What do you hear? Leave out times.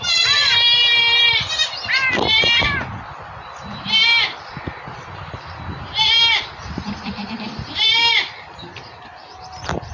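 Goat kids bleating, about seven high-pitched calls.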